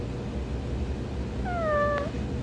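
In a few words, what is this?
cat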